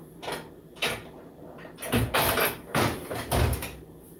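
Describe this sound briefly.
Kitchen cupboard doors and dishware knocking as a baking dish is fetched.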